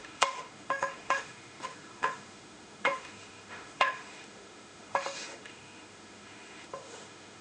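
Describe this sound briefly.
A spatula scraping and knocking against a metal pan while thick milk pudding is scraped out of it into a cake tin.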